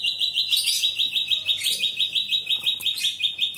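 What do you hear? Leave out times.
Caged prinia (prenjak) singing loud, rapid trilled phrases.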